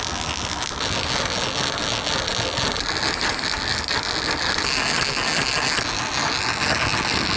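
Hand-cranked eggbeater drill turning a Forstner bit into a guitar's wooden headstock: a steady whir of the gears with fine rapid clicking as the bit cuts a shallow recess.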